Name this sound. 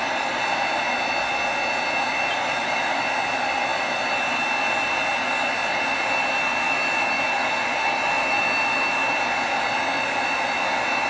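heat gun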